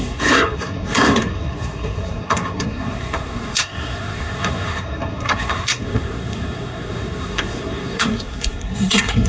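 Coleman portable gas stove's piezo igniter clicking: sharp single clicks a couple of seconds apart, the loudest about three and a half and five and a half seconds in.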